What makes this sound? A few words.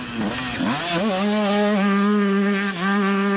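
motorcycle engine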